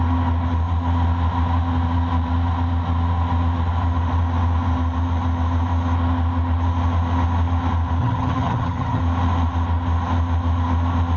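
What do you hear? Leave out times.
Boat motor running steadily at a constant cruising speed, a loud, even drone with a low hum.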